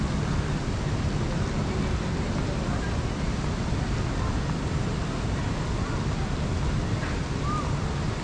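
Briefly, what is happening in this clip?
Steady low outdoor background rumble.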